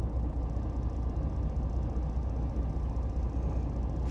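Heavy truck diesel engine running with a steady low rumble, with a brief click near the end.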